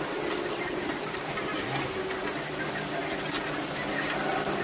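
Scattered light clicks and scrapes of pliers and metal antenna parts being handled on a wooden table, over a steady background hum.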